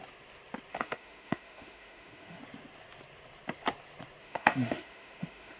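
Cardboard gift boxes being handled and set down on a counter: scattered light taps and knocks, a cluster about half a second in and another around three and a half to four and a half seconds in.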